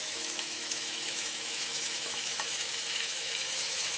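Chopped beef sizzling steadily in hot oil in a nonstick pan, just added on top of browned garlic, ginger and onion. A single sharp knock near the end.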